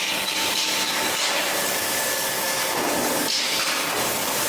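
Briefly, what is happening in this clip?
Stainless steel drum nut roaster running, with nuts rattling and tumbling inside its turning drum: a steady, dense clatter with a faint machine hum beneath.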